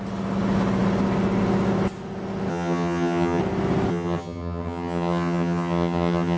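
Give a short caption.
Automatic eye drop bottle filling, plugging, capping and labeling machine running, with a steady motor hum.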